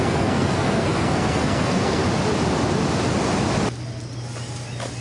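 Ocean surf breaking on a beach, a loud, even wash of waves that cuts off abruptly about three and a half seconds in. A quieter background with a steady low hum and a few faint chirps follows.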